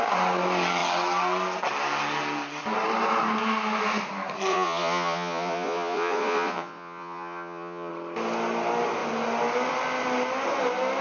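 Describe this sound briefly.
Rally car engines at high revs, the pitch climbing and dropping again and again as the drivers accelerate and shift gear. The sound changes abruptly a few times.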